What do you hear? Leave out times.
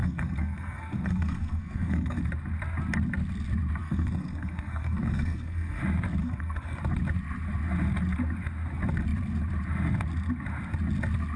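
Wind buffeting the microphone of a camera mounted on a racing double scull, over water rushing past the hull as the boat is rowed. The noise is loud and unbroken, with a heavy low rumble.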